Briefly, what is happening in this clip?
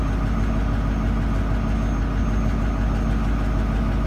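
Heavy recovery crane's diesel engine idling steadily, a constant low drone with no revving.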